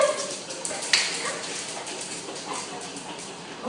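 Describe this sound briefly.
A dog barking in short bursts.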